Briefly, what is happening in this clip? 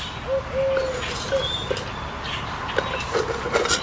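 A bird cooing in three short phrases of a few low notes each, over steady wind noise on the microphone and scattered faint clicks.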